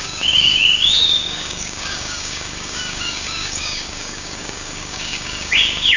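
Forest ambience with birds calling: a whistled call about half a second in, a louder whistle near the end that drops in pitch and then holds, and faint short chirps in between.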